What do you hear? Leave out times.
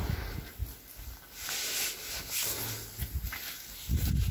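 Footsteps and garden-tool handling on loose soil.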